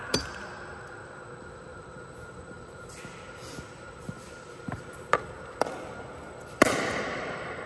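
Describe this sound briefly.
Scattered sharp pops of a plastic pickleball off paddles and the court, about nine in all at irregular intervals, each ringing out with a long echo in a large indoor hall.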